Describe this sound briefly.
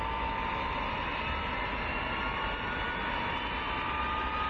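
B-52 bomber's jet engines starting up amid cartridge-start smoke.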